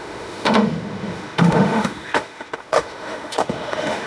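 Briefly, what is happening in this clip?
Skateboards rolling on concrete, with about five sharp clacks of boards hitting the ground.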